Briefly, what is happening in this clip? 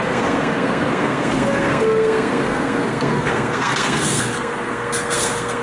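R143 subway train's doors closing.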